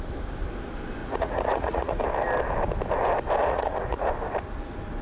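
Air-traffic-control radio chatter from a scanner, tinny and unintelligible, starting about a second in and stopping near the end, over a steady low rumble of wind on the microphone.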